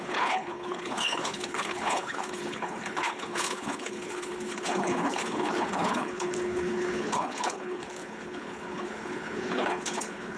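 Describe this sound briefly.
Rockblaster hydraulic breaker hammer on a Case mini excavator pounding and cracking a concrete pool wall, over the excavator's steady engine, with broken concrete crunching and falling.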